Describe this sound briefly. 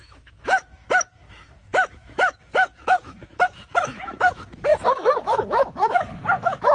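Two dogs barking at each other in a fence fight.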